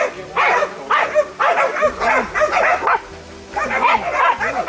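Hunting dogs barking and yelping in quick, excited bursts, about two a second, as they bay a wild boar, with a short lull partway through.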